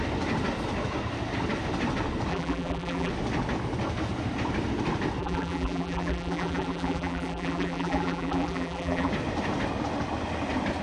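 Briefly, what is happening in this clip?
A KRL commuter electric train of the ex-Tokyo Metro 6000 series running past close by, with a steady rumble and the clickety-clack of its wheels over the rail joints.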